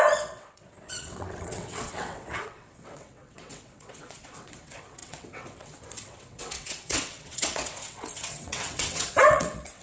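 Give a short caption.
Dogs playing rough, barking in play.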